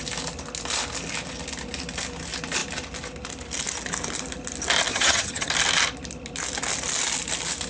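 Plastic packaging crinkling while small Lego pieces click and rattle against each other, louder for a second or so about five seconds in.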